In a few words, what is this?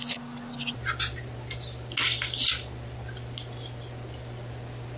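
hand tool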